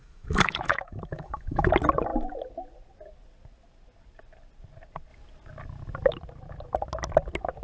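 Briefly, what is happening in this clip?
Water gurgling and sloshing heard underwater, broken by several sharp knocks.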